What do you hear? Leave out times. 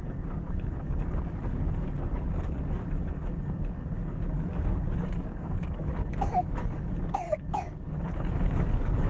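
Vehicle driving on a dirt road, heard from inside the cab: a steady low engine and road rumble.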